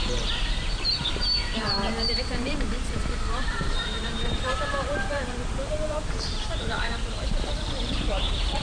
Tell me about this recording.
soundmap nrw: social ambiences/ listen to the people in & outdoor topographic field recordings